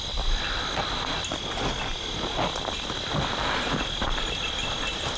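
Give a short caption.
A steady, high, even chirring of night insects, with scattered faint crackles of footsteps through dry brush and grass.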